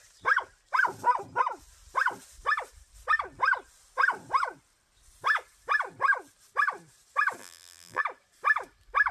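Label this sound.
dog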